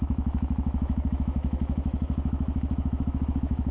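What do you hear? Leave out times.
Single-cylinder trail motorcycle engine running loud and steady at an even engine speed, with no revving, and a couple of brief knocks along the way.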